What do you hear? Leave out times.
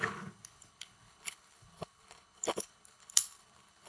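Plastic K'nex rods and connectors clicking and clattering as they are handled and fitted together on a wooden table.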